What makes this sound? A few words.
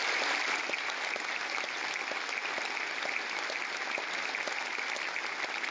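audience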